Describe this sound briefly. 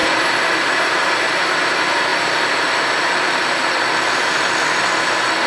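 Milling machine running and cutting into the metal workpiece of a sword pommel clamped in its vise, with the table hand-fed.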